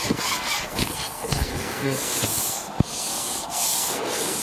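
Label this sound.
rubbing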